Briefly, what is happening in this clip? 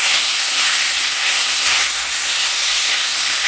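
Raw chicken pieces with onions sizzling in hot oil in an enamelled cast-iron pot, stirred with a silicone spatula. It is a steady sizzle with soft stirring sounds.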